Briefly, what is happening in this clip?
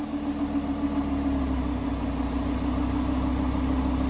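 Lamborghini Gallardo LP550-2's 5.2-litre V10 through its stock exhaust, starting up and flaring.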